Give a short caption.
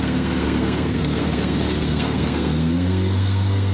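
Nissan Primera Super Touring car's 2.0-litre four-cylinder racing engine running at a fast idle.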